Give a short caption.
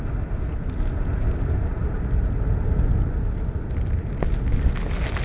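Deep, steady rumble of the churning Marum lava lake in the crater below, with a few faint clicks.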